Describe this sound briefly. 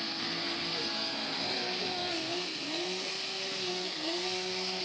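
Chainsaw cutting into a large tree, its engine pitch dipping and rising again and again as the chain comes under load in the wood and frees.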